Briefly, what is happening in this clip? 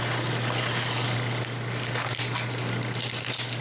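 Blue painter's tape being peeled off a paper journal page in several separate pulls, crackling and crinkling as it comes away, over a steady low hum.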